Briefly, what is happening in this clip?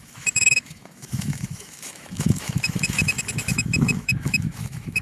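Metal detector beeping.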